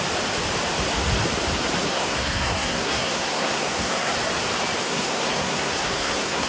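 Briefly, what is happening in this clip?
Steady rushing of water from a forest stream or waterfall, an even hiss that holds throughout. A few low bumps come through.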